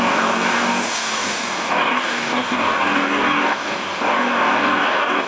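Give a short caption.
Tatra 813 6x6 trial truck's diesel engine running at high revs under heavy load as it climbs out of a deep muddy gully.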